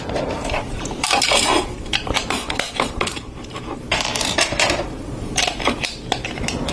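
Hard plastic Lego pieces clicking and clattering as loose bricks are picked over and pressed onto a red raft hull piece: many sharp clicks with a few short spells of rattling.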